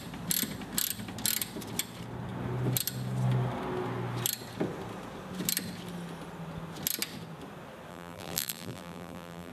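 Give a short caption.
Hand ratchet clicking as it tightens a cap head screw on a steering clevis.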